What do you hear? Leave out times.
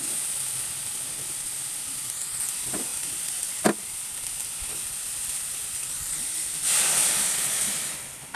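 Vegetables sizzling in hot oil in a steel wok, with a few sharp knocks of the wooden spatula.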